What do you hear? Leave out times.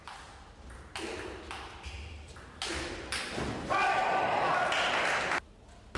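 Table tennis rallies in a large hall: a celluloid ball clicking off rubber bats and the table, with shoe squeaks and thuds. These are broken by two long, loud stretches of voices shouting and cheering between points, and the sound cuts off abruptly a few times.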